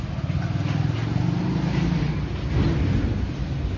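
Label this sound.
machinery rumble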